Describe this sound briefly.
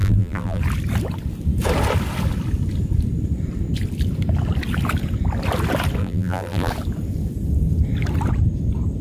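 Water splashing and swishing around a man wading in a shallow lagoon as his cast net sinks and he starts pulling in its hand line, a handful of separate splashes over a constant low rumble of wind on the microphone.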